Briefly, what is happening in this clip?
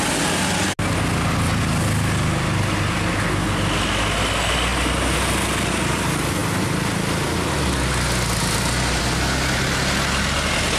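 Diesel truck engines running as heavy trucks pass in mixed road traffic with cars and motorcycles.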